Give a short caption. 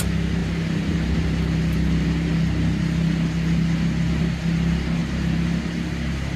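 A steady low motor hum.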